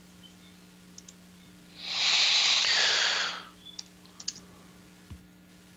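A few faint computer-keyboard clicks as a new ticker symbol is entered, with one loud rushing hiss about one and a half seconds in that lasts under two seconds. A faint steady hum runs underneath.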